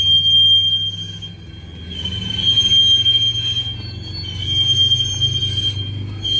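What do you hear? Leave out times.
Freight train of tank cars rolling slowly past.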